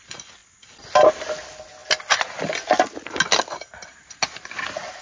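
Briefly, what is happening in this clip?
Dry weeds and brush being pulled up and cleared by hand from stony ground: irregular crackling rustles of dry stems with sharp clicks of small stones and grit.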